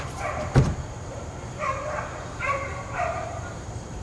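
A wooden shed door pulled open, with a knock about a second in. A dog gives a few short whining yelps, three of them close together near the middle.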